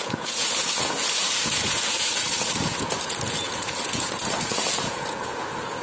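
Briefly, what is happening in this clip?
Twist-wrapped Cadbury Eclairs toffees crinkling and rustling in their plastic-foil wrappers as hands scoop up a heap of them and let them drop onto a table.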